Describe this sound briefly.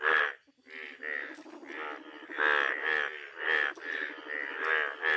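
A breeding chorus of male Indian bullfrogs croaking.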